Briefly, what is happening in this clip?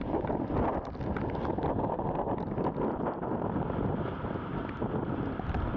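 Typhoon-force wind buffeting the microphone: a loud, continuous rushing and rumbling, broken by many irregular crackles and thumps as the gusts strike.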